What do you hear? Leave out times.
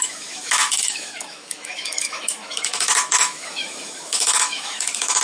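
Hand mallet striking a wood-carving chisel, with repeated sharp taps in short irregular clusters and brief pauses between them as the chisel is driven into soft wood.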